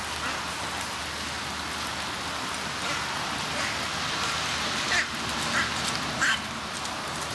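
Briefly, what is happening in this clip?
Domestic waterfowl giving short calls now and then.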